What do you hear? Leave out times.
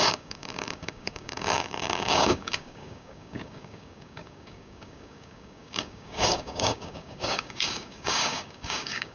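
Knife blade scraping and cutting through a thin wooden fruit-crate board in short strokes.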